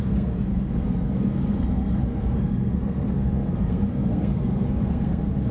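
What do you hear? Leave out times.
Steady low rumble of a Shinkansen bullet train's passenger cabin as the train runs at speed.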